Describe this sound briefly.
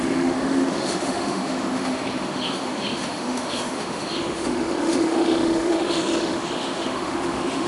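Hens crooning softly in a low murmur that swells and fades. Small birds make quick high chirps throughout.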